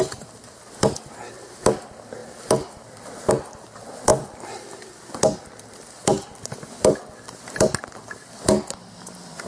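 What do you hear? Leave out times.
Cold Steel Trail Hawk tomahawk chopping a dead log, its steel head biting into the wood with sharp single hits.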